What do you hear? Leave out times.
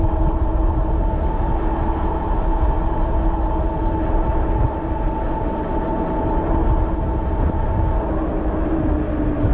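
Electric bike hub motor whining steadily while riding.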